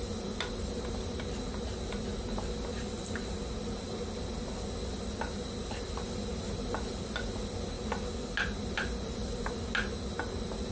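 Soaked sago pearls poured and scraped from a bowl into a pan of boiling water, with scattered light clicks and taps of the bowl and utensil against the pan, a few sharper ones about eight to ten seconds in. A faint steady high hum runs underneath.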